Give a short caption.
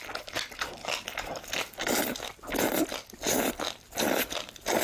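Close-miked mukbang eating sounds.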